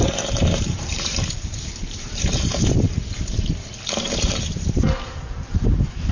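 Tap water running into a steel bowl of rice while hands swish and rub the grains, washing the rice. The splashing rises and falls in uneven surges.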